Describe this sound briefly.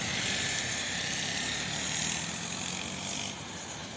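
Race convoy cars driving past on the asphalt road.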